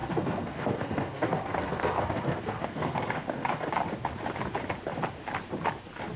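Hoofbeats of a group of ridden horses moving along a dirt street: a dense, uneven clatter of many hooves over a rumbling noise.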